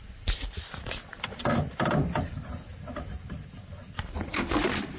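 A string of irregular clicks and knocks, a few of them sharp and loud, spaced unevenly over the few seconds.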